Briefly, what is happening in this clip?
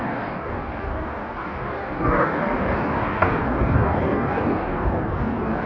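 Sea water sloshing and splashing around a sea kayak as it is paddled forward.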